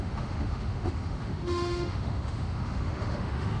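A short, single vehicle horn toot about halfway through, over the steady rumble of a horse-drawn cart rolling along a busy street.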